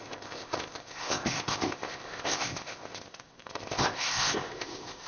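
Rustling and scraping of polystyrene foam packing and a plastic bag being pulled out of a cardboard box, in short irregular bursts, with one sharp knock about three and a half seconds in.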